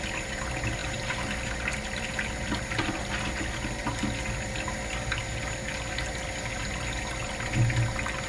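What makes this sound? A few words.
tap water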